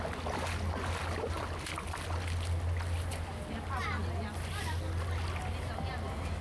漁福漁港, Hsiao Liouciou Island - Small beach
Small beach, Sound of the waves
Zoom H2n MS +XY
Liuqiu Township, Pingtung County, Taiwan